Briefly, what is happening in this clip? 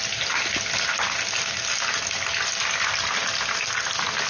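Chicken pieces deep-frying in hot oil: a steady crackling sizzle with frequent small pops and a few short knocks.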